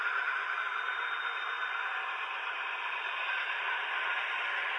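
Sound decoder speaker in a Dapol Class 68 model diesel locomotive playing its recorded diesel engine sound as the model runs past. The sound is thin and hissy, with no deep bass, and stays steady throughout.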